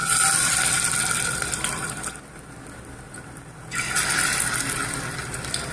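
Soybean tikki patties slid one at a time into hot refined oil in a pan. Each sets off sizzling that dies down over about two seconds, the second one about three and a half seconds in.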